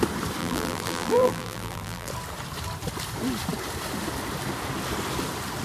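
People wading and splashing out into cold sea water, with steady rushing and sloshing of water. A short shout comes about a second in.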